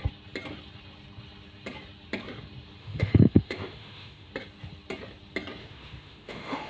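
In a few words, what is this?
frying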